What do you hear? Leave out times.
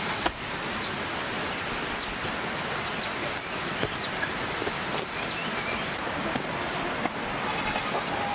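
Rural outdoor ambience: a thin, steady high-pitched insect drone over an even background hiss, with many brief, high, falling chirps scattered throughout.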